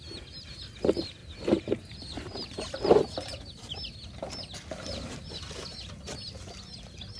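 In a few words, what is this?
chicken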